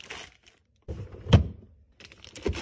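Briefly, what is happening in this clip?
Packaged food being put into a refrigerator by hand.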